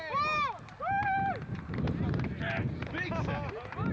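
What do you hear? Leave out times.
Several men shouting and calling out on the field as a play ends, voices overlapping.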